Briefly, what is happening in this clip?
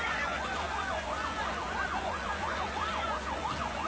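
Emergency vehicle siren on a fast yelp.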